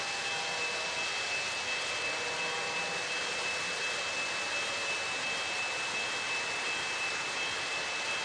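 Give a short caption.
O-gauge three-rail model trains running on metal track.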